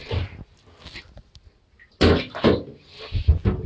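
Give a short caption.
Irregular splashing and sloshing of shallow water in a bathtub, mixed with knocks of hands and small objects against the tub, while a toy boat made of wine corks is handled and loaded.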